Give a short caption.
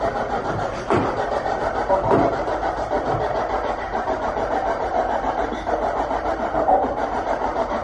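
Spirit box sweeping through radio stations: a steady rush of static with a fast, even flutter.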